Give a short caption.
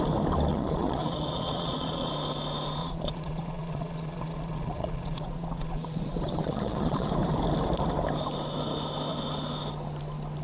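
Scuba diver breathing through a regulator underwater: about four slow breaths, each a hissing draw on the regulator together with a spell of exhaled bubbles, over a steady low hum.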